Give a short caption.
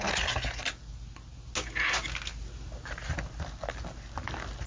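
Plastic food-prep gloves crinkling and rustling as hands press rice into fried tofu pouches.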